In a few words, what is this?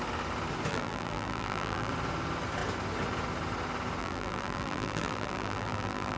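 tractor engine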